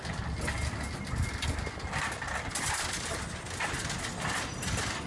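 Shopping cart rolling over a concrete sidewalk: a steady low rumble from the wheels, with irregular clacks and rattles from the cart's frame and basket.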